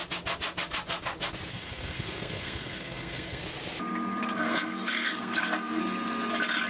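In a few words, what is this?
scrubbing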